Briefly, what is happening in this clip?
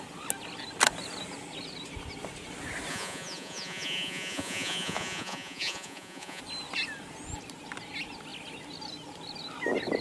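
Wild birds chirping and calling throughout.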